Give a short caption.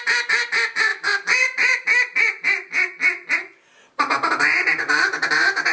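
Wooden timber duck call with a spalted maple barrel, blown in a close-in timber calling routine.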